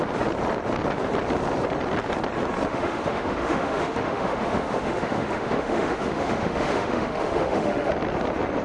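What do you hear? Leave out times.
Steady rushing wind and rolling wheel-on-rail noise from a moving passenger train, heard at an open carriage doorway, with wind buffeting the microphone.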